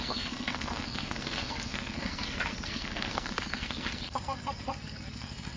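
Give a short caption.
Birds chirping: a dense run of high, quick falling chirps with a few longer calls among them.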